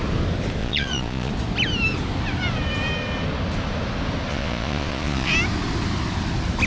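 Asian small-clawed otter giving about five short, high chirps that drop in pitch, one of them a little longer, over a steady rushing background.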